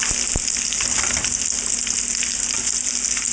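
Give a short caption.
Panko-breaded shrimp deep-frying in a pan of hot oil.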